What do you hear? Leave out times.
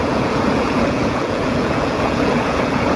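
Fast, shallow creek rushing and splashing over rocks and boulders in a steady, unbroken rush of water.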